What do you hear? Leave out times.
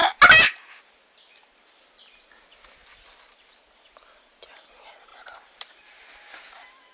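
A child blowing a plastic toy whistle.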